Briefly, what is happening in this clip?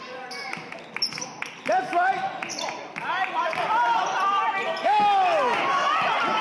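Live basketball game in a gymnasium: a basketball bouncing on the hardwood court among players' and spectators' voices, echoing in the hall.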